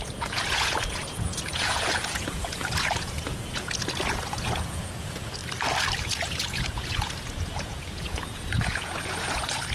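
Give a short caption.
Hands groping and scooping through mud and shallow water, making irregular splashes and sloshing.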